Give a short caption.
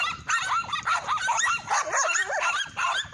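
Several dogs barking and yapping at a cornered tegu lizard, the calls rapid, high-pitched and overlapping without a break.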